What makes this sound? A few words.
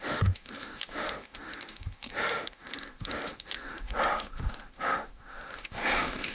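breathing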